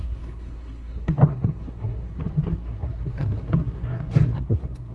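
Hands scrubbing a bass boat's livewell with a sponge in soapy water: irregular sloshing and rubbing strokes against the well's walls.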